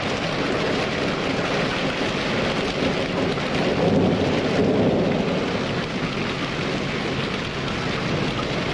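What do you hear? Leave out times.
A low rumble of thunder.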